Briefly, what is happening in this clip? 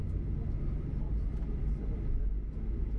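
Cabin noise of a Boeing 737-800 airliner rolling out along the runway just after touchdown, spoilers deployed: a loud, steady low rumble.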